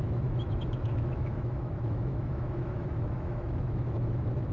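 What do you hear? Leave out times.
A steady, loud low rumble and hum from the outdoor nest-cam's audio.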